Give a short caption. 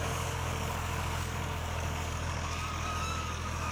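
NH Ghazi (Fiat 480) 55 hp tractor's diesel engine running steadily under load while pulling a tine cultivator through the field.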